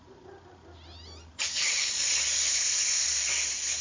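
A latex party balloon being blown up by mouth: after a short squeak, a loud, steady, hissing breath is pushed into it from about one and a half seconds in, stopping at the very end.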